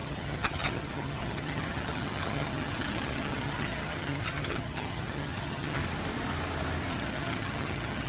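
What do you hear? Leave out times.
Steady low hum and din of a shoe-factory sewing floor with automatic pattern sewing machines running, broken by a few sharp clicks.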